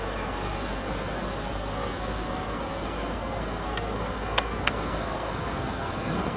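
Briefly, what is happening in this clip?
Steady low rumble of distant engines and outdoor noise.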